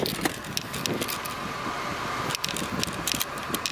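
Steady road and engine noise heard inside the cabin of a moving Honda sedan, with scattered light clicks and rattles over it.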